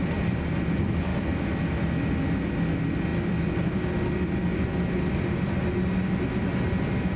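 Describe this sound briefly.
Cabin noise of a Boeing 787-9 jetliner taxiing: a steady low rumble of the jet engines at taxi power, heard from inside the cabin, with faint steady high whining tones above it.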